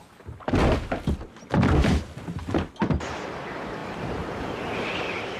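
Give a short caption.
A few loud bangs from pistols fired inside a small boat cabin.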